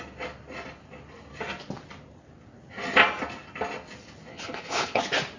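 Irregular metal knocks and clanks of a hammer and tire tools against a backhoe wheel's steel rim while the old tire is worked off it, the loudest strike about halfway through and a quick cluster near the end.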